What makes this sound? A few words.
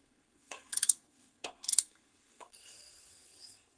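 ratchet wrench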